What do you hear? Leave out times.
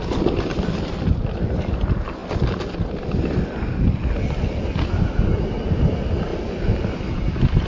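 Mountain bike riding a rough dirt and stone forest trail: tyre rumble with the frame, chain and parts rattling and knocking irregularly over the bumps.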